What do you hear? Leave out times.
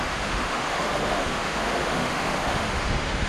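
Wind buffeting the microphone in gusts over a steady rushing hiss of heavy rain.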